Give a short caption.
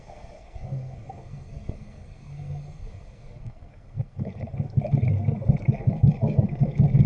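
Scuba diver breathing through a regulator underwater.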